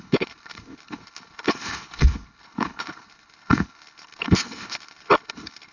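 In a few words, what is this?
knocking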